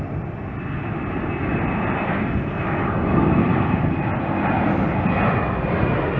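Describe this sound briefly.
Twin turbofan engines of a Boeing 767 freighter at climb power passing overhead after takeoff.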